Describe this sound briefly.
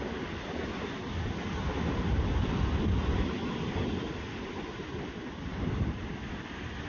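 Heavy, rough sea surf breaking and washing, stirred up ahead of Typhoon Hinnamnor.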